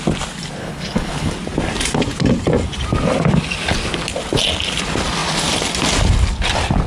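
Footsteps on dirt and dry leaves, with irregular rustling and sharp clicks as cut tree branches are handled and carried.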